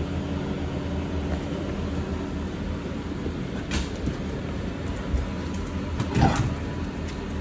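Steady low hum, with a short, louder sound from the dogs, an adult dog and a black puppy, about six seconds in.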